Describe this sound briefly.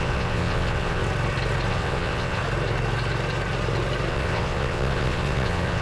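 Small air-cooled gasoline engine mounted on a horse-drawn corn binder, running at a steady speed to drive the cutting mechanism as the machine moves through standing corn.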